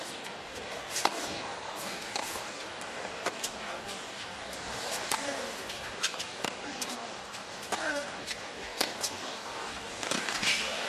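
Tennis rally: racket strikes on the ball and ball bounces on the hard court, sharp knocks about a second apart, over a steady crowd murmur and faint voices.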